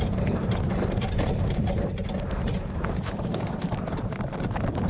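Wind buffeting the camera microphone: a loud, steady low rumble with crackling on top.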